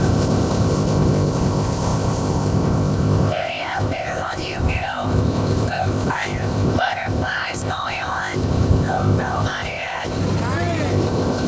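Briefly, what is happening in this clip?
Jump plane's engine and cabin noise heard from inside the cabin in flight.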